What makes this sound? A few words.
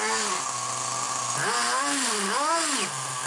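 nitro engine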